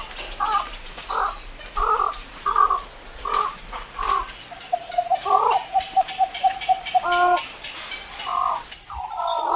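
Black-crowned night herons calling: short single calls repeated about every 0.7 s, then a fast, even run of pulsed notes lasting a couple of seconds from about five seconds in. A faint high hiss underneath stops about nine seconds in, and a jumble of calls follows near the end.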